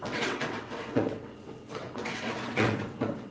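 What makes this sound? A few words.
pipe crimper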